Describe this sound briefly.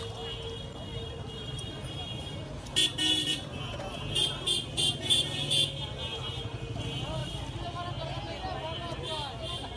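Busy street traffic with a steady low rumble and voices in the background.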